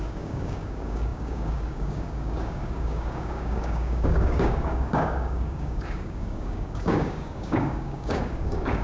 Lithuania, Utena, in a yard
a yard between two buildings. passengers, street ambience, some sound installation above